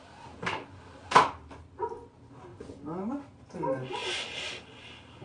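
A pet dog barks twice about half a second in, the second bark the louder. Later, sheets of paper rustle as they are handled.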